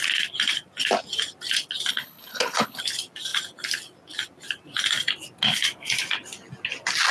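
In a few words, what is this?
brayer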